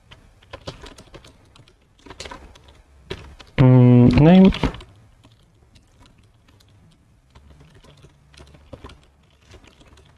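Computer keyboard typing: scattered, fairly faint key clicks. About four seconds in, a short wordless vocal sound of about a second, rising in pitch at its end, is the loudest thing.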